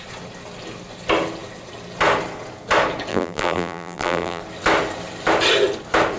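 Kitchen knife chopping carrots on a cutting board: sharp knocks about every two-thirds of a second, starting about a second in.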